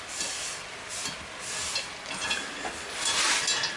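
A sponge rubbing seasoning paste over the inside of a warm cast-iron Dutch oven, in soft repeated wiping strokes that grow a little louder near the end.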